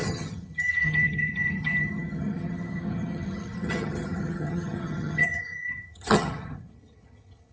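LG microwave oven being started: a door thud, a run of short keypad beeps, then the oven running with a steady electrical hum. About six seconds in a longer beep sounds, the hum stops and a clunk follows as the door opens.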